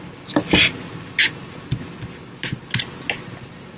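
A few quiet, sparse clicks and taps, about eight in four seconds, irregularly spaced.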